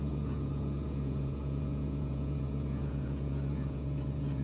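Jungle Cruise tour boat's engine running steadily, a loud low drone heard from on board.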